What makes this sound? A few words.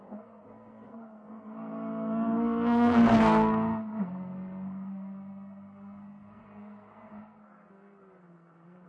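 rally car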